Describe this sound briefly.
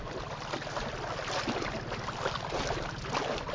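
Wind buffeting the microphone and sea water washing around a small fishing boat: an irregular, rushing noise with a faint low steady hum underneath.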